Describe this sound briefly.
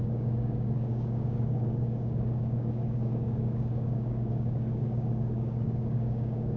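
A steady low hum holding one pitch.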